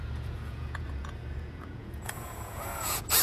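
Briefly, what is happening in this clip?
A few light clicks of a metal door hinge leaf and screw being handled against the wooden jamb.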